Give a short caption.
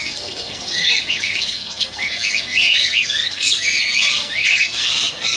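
A flock of aviary birds chirping and squawking without pause, many short calls overlapping at once.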